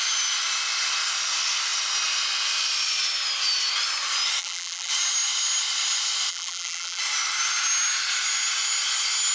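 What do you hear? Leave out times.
Electric drill running at high speed with an abrasive sanding wheel rubbing over carved wood: a steady motor whine over the sanding hiss.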